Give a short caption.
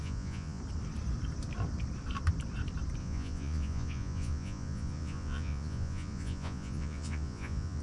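A cat chewing and eating a treat close to the microphone: a scatter of small irregular clicks and smacks, over a steady low background rumble.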